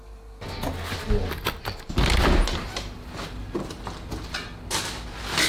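A door thuds about one and a half seconds in, followed by a few fainter knocks and rustling.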